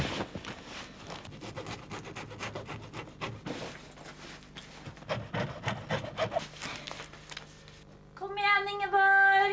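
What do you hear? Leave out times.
Cloth rustling and rubbing in soft, irregular scrapes as loose trousers are pulled up and handled.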